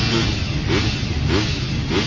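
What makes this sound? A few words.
motocross bikes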